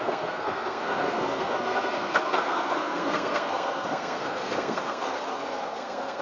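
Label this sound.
tram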